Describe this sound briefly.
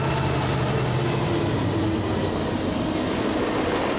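A freight train led by a UP SD90/43MAC and an NS C40-9W diesel locomotive approaches and passes.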